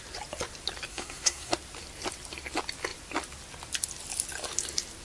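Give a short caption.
Wet, sticky clicks and crackles of a live octopus handled on a paper sheet.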